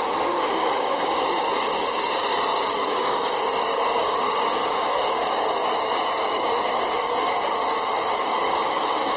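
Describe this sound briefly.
Small model jet turbine engine running steadily on the ground.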